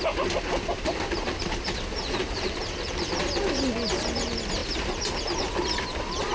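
Free-range chickens: chicks peeping in many quick high chirps, with a few lower calls from the adult hens and roosters among them.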